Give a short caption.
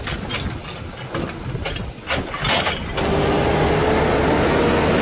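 Rock knocking and clattering into a Volvo FMX tipper truck's steel dump body.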